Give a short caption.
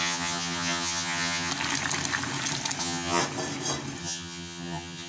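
Water boiling hard around bananas in a stainless steel pot on a gas stove: a steady bubbling hiss.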